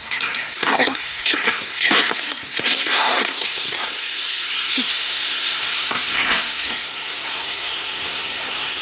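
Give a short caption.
Chicken pieces and tomatoes frying in a large aluminium pot, a steady sizzle.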